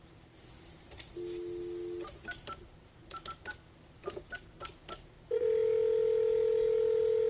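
Desk telephone being dialed: a brief dial tone, then about ten quick keypad beeps as a number is punched in, followed by a steady ringing tone on the line for about two seconds.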